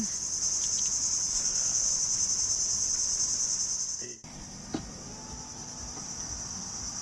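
A steady, high-pitched insect drone. It breaks off abruptly about four seconds in, then carries on a little fainter over a low rumble and a few faint clicks.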